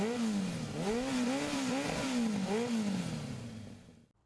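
Moto Morini X-Cape 650's parallel-twin engine revving, its pitch rising and falling several times, then dropping away and fading out about four seconds in.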